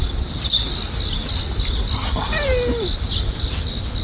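A domestic cat meows once, a short call falling in pitch, about two and a half seconds in. A steady high-pitched whine runs underneath.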